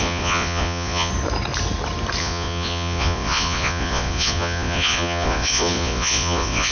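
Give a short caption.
People eating: chewing grilled pork.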